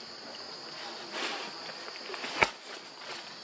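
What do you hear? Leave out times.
Steady high drone of forest insects.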